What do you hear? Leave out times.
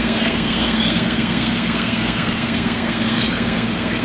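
Flowing water, a steady rushing noise.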